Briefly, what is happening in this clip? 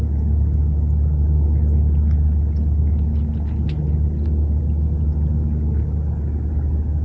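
A motor running steadily at constant speed, a low rumble with a hum in it.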